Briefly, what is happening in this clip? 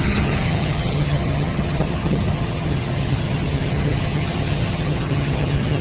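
Street traffic, mostly motorcycles and cars, passing on the road alongside: a steady hum with a few louder swells as vehicles go by, and some wind rumble on the microphone.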